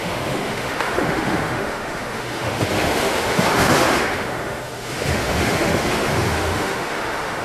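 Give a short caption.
Small Baltic Sea waves breaking and washing up over a pebble shore.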